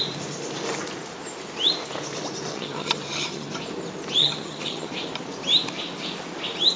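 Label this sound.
bird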